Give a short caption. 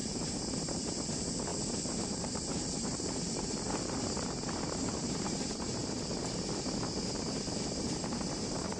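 Steady rush and rumble of an Indian express passenger train running at speed, heard from beside its coach. Wind buffets the microphone.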